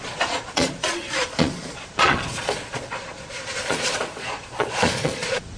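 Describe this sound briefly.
A run of irregular knocks, clatters and scrapes from something being handled inside a tall upright metal pipe.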